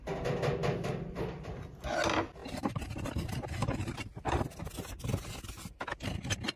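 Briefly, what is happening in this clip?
A flat metal tool scraping and rasping against the cast-iron bore of a Bell & Gossett 100-series circulator pump bracket, cleaning it down for a new seal.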